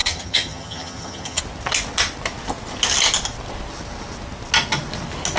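Metal sockets and hand tools clinking in a tool chest drawer as it is rummaged through: scattered short, sharp clinks at irregular intervals, with a small flurry near the middle.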